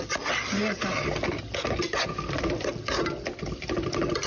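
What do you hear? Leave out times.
A cooking utensil stirring ground beef in a pot, scraping and knocking against the pot in a quick, irregular run of strokes.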